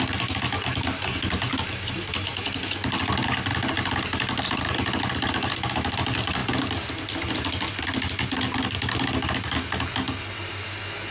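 A metal screwdriver stirring water in a cut plastic bottle, clicking and rattling rapidly against the plastic, stopping about ten seconds in. A steady low hum runs underneath.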